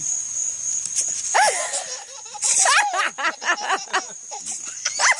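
People laughing with a baby's squeals, in several bursts from about a second in, over a steady high chirring of crickets.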